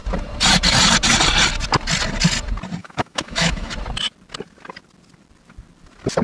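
Hands rustling and scraping against a turned wooden bowl on a stopped lathe and the wood shavings around it, for about two seconds, then a few faint clicks and taps.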